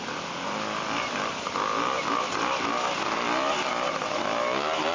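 BSA Bantam's single-cylinder two-stroke engine revving up and down again and again as the rider works it through a rocky stream bed, over the rush of the flowing water.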